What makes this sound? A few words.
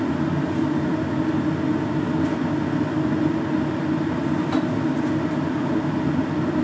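wok spatula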